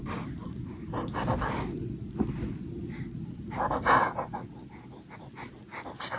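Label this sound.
dog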